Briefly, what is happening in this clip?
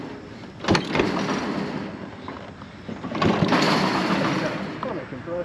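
Two-stroke dirt bike being kick-started: about three hard kicks, each turning the engine over against heavy compression with a short chuff, without it catching.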